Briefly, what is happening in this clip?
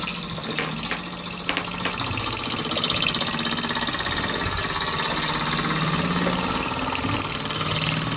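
Mamod SR1A live-steam model steam roller running along a tabletop under its own steam, its small engine beating rapidly and steadily.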